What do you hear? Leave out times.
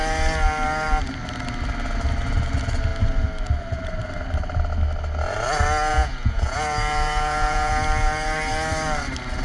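KTM SX 50's 49cc single-cylinder two-stroke engine revving as the mini motocross bike is ridden around a dirt track. The engine pitch climbs in four long runs, with shorter blips between them, and drops back each time the throttle is eased for a corner.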